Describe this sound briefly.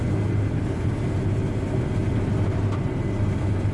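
Case IH combine running steadily while harvesting wheat, heard from inside the cab: an even machine drone with a strong low hum.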